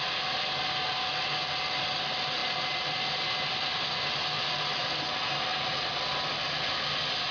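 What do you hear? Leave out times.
Sawmill log band saw running and cutting as a log is fed through on its carriage: a steady hiss with a constant whine.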